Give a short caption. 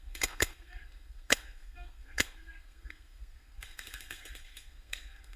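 Paintball markers firing.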